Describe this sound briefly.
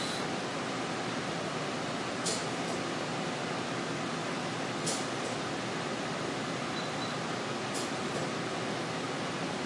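Steady fan-like hum of running equipment.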